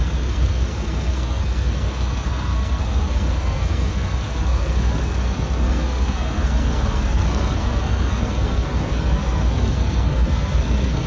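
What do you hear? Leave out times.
Road traffic: a steady low rumble of cars.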